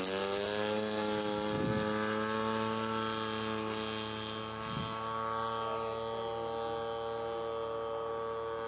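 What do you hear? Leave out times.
Zenoah G-38 two-stroke gasoline engine of a quarter-scale radio-control biplane, revved up and down repeatedly.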